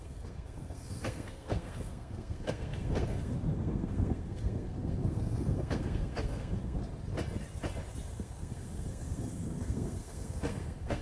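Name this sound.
train wheels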